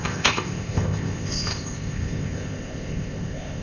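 Kubota ZK6 walk-behind tractor's single-cylinder engine idling steadily, with a couple of faint clicks about half a second in.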